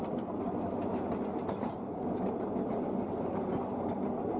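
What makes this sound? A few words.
train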